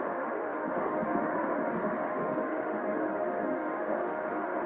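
Twin jet engines of a Boeing 767-200 running at taxi idle as the airliner rolls slowly along the taxiway: a steady, even jet noise.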